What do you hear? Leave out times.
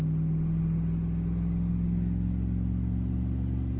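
Truck engine breathing through an 8-inch Cherry Bomb glasspack muffler, heard from inside the cab while driving.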